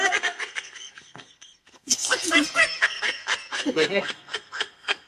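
A man and a woman laughing together in quick pulsing bursts, with a pause of about a second just after the start before the laughter picks up again and trails off.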